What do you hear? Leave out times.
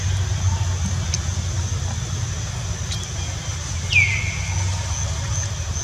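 Steady low rumble, like distant traffic, under a few high whistled calls that glide sharply downward.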